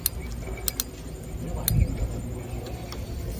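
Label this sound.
clicks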